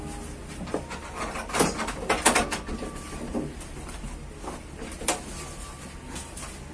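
Scattered clicks and knocks, the loudest a cluster about two seconds in and a sharp one about five seconds in, over a low steady hum.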